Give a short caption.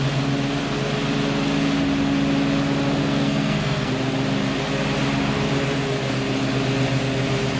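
Zero-turn riding mower's engine running steadily at mowing speed while the mower cuts grass, a loud unbroken drone with no stops or big changes in pitch.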